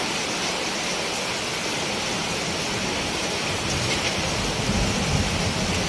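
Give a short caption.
Steady, continuous rain falling heavily: an even hiss with no pauses.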